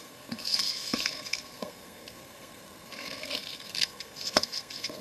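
Scissors cutting through folded paper: crisp snipping with sharp clicks of the blades, in two short spells, about half a second in and again from about three seconds in.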